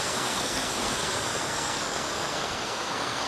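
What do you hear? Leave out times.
Steady rush of airflow over a camera mounted on a radio-controlled glider in flight.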